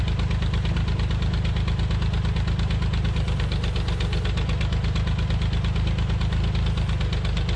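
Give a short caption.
Massey Ferguson backhoe tractor's engine idling steadily, a low, fast, even rumble. The engine is worn and due for a rebuild, with heavy blow-by.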